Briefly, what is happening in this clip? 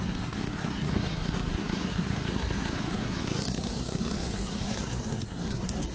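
Honda Cub step-through motorcycles' small four-stroke single-cylinder engines running steadily. Their pitch rises and falls with the throttle.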